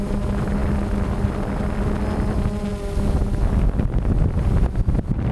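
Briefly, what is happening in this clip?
DJI Phantom quadcopter's motors and propellers humming steadily, heard from its onboard camera, with wind rushing over the microphone.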